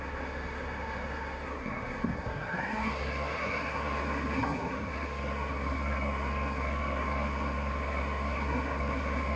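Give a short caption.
Automated side-loader garbage truck's engine idling.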